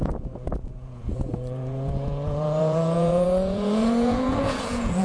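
Wind buffeting the microphone, then an Audi quattro's engine accelerating hard as the car approaches. The note rises steadily, drops sharply at a gear change about five seconds in, and starts climbing again.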